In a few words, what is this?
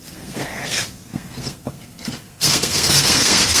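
footsteps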